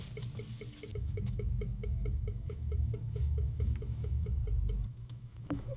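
Rapid, steady ticking of a studio metronome click track, about five ticks a second, faintly bleeding from headphones. A low rumble runs underneath through the middle, and a single sharp click comes near the end.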